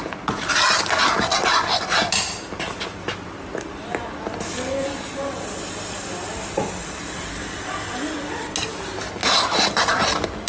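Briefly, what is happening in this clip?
A spatula scraping and stirring thick masala in a steel kadhai and scraping paste out of a steel container, with sharp metal clinks against the rims.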